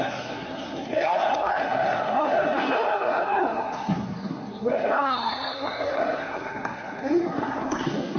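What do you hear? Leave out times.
Futsal ball kicks and bounces echoing around an indoor sports hall, with players' and onlookers' voices throughout.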